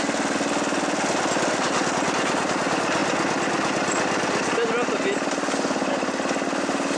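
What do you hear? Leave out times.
Terrier locomotive of a ride-on miniature railway running along the track, a steady, rapid, even beat with running noise that holds throughout. Short gliding calls sound over it now and then.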